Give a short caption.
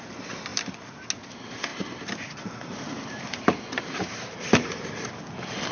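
Scattered metal clicks, knocks and short scrapes of an old-style loop-type oil filter wrench being worked around a car's oil filter, with a couple of sharper knocks in the later half.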